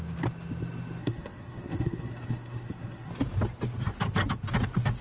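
Scattered clicks and taps of hardware being handled, then a quick run of knocks near the end as a Magnum charge controller is set onto its wall mount, over a steady low hum.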